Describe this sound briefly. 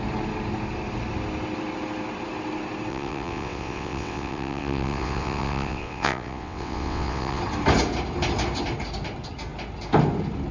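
Scania P420 hooklift truck's diesel engine running.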